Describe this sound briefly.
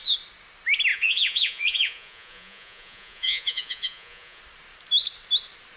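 Brown thrasher singing.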